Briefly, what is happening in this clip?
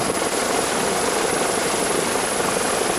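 Steady helicopter engine and rotor noise heard from on board the aircraft, an even rushing drone with a thin, high, steady whine over it.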